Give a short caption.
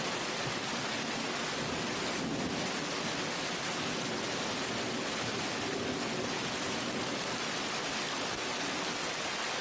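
Heavy rain pouring steadily, a dense even hiss of drops falling on and around a porch.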